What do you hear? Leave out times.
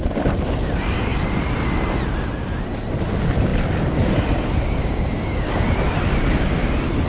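Wind rushing over the microphone of a camera on a skier descending a groomed run, mixed with the hiss and scrape of edges on packed, tracked snow.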